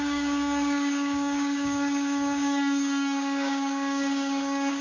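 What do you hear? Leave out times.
Electric palm sander running steadily with a buzzing hum as it sands rust and flaking paint off a washing machine's sheet-steel frame.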